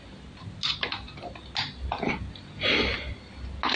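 Scattered sharp clicks and light metal taps of a screwdriver and hands working at the motor mount of a Toyota 6602 sewing machine, where the belt tension is set. A louder cluster of clicks comes near the end.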